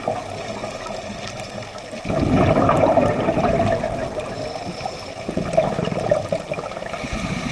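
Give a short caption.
Scuba diver breathing through a regulator underwater.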